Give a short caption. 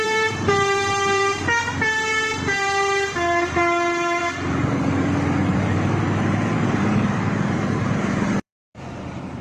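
Indonesian truck's multi-tone telolet horn playing a quick tune of stepped notes, in three runs with gaps.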